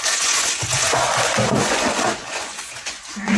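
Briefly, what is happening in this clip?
Rustling and crinkling of paper and cardboard packaging being handled and unwrapped, with many small scattered clicks and taps.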